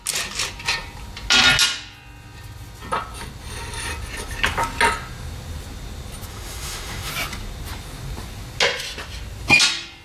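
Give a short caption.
Impact wrench spinning off a scooter's muffler mounting bolts in several short spurts, with clicks and clinks of tools and metal parts in between. A steady low hum runs underneath.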